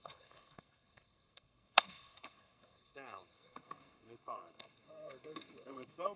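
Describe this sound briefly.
Scattered light clicks over a faint low hum.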